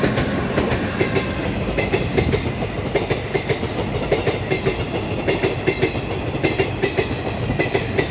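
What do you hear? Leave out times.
A vehicle carrier freight train passes close by at speed.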